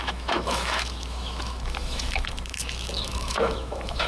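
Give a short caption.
Chef's knife slicing tomatoes and a block of mozzarella on a wooden cutting board, with scattered sharp taps and knocks of the blade against the board. A steady low hum runs underneath.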